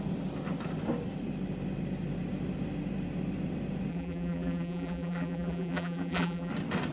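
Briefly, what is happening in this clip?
JCB 3DX backhoe loader's diesel engine running steadily under load as the backhoe arm pushes large rocks, with occasional knocks and scrapes of rock on rock.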